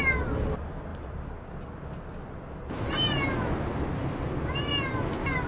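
A cat meowing four times, each call rising and then falling in pitch, the last one short.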